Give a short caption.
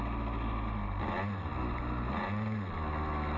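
2002 Honda CR250R's two-stroke single-cylinder engine running under way, its pitch climbing and falling repeatedly as the throttle is worked and gears change.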